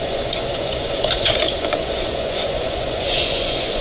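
A few faint, scattered computer keyboard clicks over a steady low room hum.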